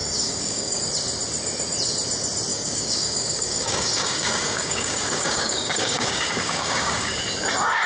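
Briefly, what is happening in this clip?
Tropical rainforest ambience: a steady high-pitched insect drone.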